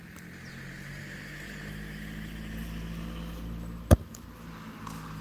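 A football kicked once, a single sharp thud nearly four seconds in and the loudest sound. Under it, the hum of a passing motor vehicle swells and then fades.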